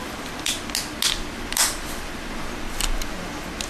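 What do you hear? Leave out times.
Small sharp plastic clicks and snaps from a Tesla Model S key fob's casing as the battery cover is pressed back on by hand: about eight clicks at uneven intervals, over a low rumble.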